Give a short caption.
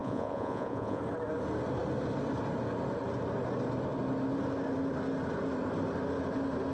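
Dirt-track race car engine idling steadily.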